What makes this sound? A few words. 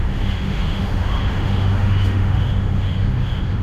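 cricket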